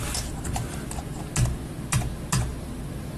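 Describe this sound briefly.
Computer keyboard being typed on: about six faint, unevenly spaced keystrokes entering a short search term.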